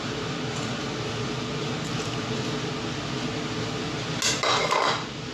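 An emptied bowl being set down on the counter, clattering in a few quick clinks about four seconds in, over a steady low hum and hiss.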